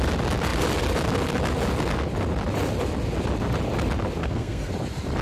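Wind buffeting the microphone from a moving passenger train, over the low rumble and rattling clicks of the coaches running on the track.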